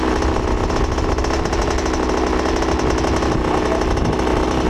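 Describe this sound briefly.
Motocross bike's single-cylinder engine idling steadily, close to the microphone, with no change in revs.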